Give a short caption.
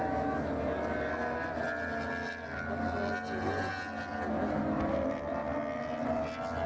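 Several racing motorcycle engines at high revs through a corner, their pitches rising and falling as the riders brake, shift and accelerate, loud and continuous.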